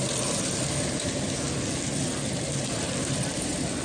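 Steady road noise as a group of bicycles rolls past on asphalt, with a few faint ticks in the first second and distant voices in the background.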